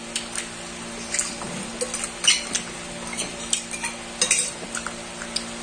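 A metal spoon clinking and scraping against a ceramic bowl during a meal: scattered light clinks, a few sharper ones about halfway through, over a steady low hum.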